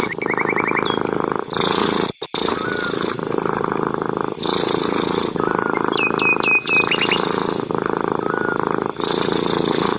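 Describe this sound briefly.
Domestic cat purring loudly and steadily.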